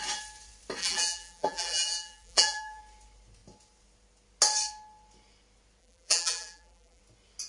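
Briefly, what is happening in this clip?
Slotted metal spatula scraping and knocking against a steel wok as stir-fry is scraped out of it, with light sizzling.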